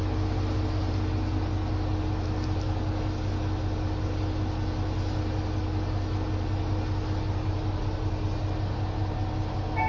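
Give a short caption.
Kanto Railway Joso Line diesel railcar idling at a station stop: a steady low engine drone with a constant hum over it.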